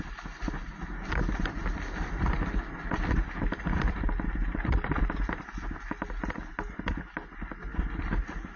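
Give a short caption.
Mountain bike ridden over a rough dirt trail: tyres crunching over dirt, roots and leaves with a low rumble, and the bike clattering and knocking at frequent, irregular bumps.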